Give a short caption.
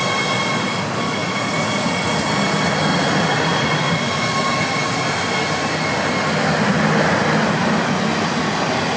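Siemens Desiro HC electric multiple unit (class 462) running in along a station platform: wheels rumbling on the rails, with the whine of its electric drive as several steady tones.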